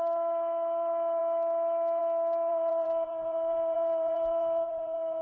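Radio football commentator's long goal cry: one loud held 'gooool' at a steady high pitch for almost six seconds, wavering briefly just before it stops near the end.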